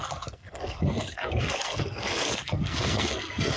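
Shallow water sloshing and splashing as a mesh keep net holding caught fish is moved through it, with several heavier splashes along the way.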